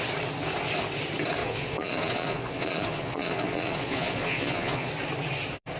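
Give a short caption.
Wooden spatula stirring and scraping a thick onion-and-spice masala in a metal pot, with several irregular knocks and scrapes against the pot over a low, steady sizzle.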